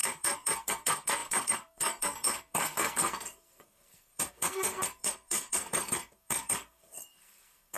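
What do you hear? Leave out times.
Hammer tapping on a metal rod set in the mouth of a kerosene stove's pump tube, knocking the bent rim straight so the pump cap can seat.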